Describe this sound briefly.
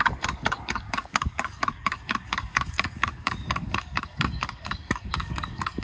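Paso Fino gelding's hooves on a paved path in its rapid, even four-beat gait.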